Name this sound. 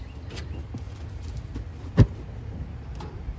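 shirt slap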